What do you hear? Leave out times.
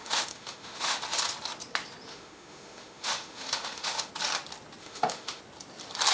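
V-Cube 7 (7x7x7 plastic puzzle cube) being turned by hand: runs of quick plastic clicking and clacking as its layers are twisted, broken by short pauses.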